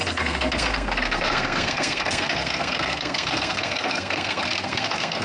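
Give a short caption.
Single-cylinder diesel shallow-machine (irrigation pump) engine powering a homemade truck, running with a rapid, steady knocking chug and rattle.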